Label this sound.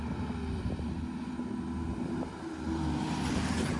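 truck engine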